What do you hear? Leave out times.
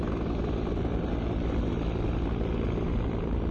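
Steady drone of a distant engine with an even pitched hum, growing gradually louder.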